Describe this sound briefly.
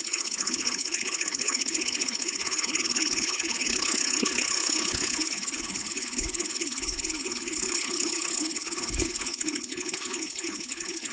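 Model V8 engine driven by eight 12-volt solenoids, running steadily.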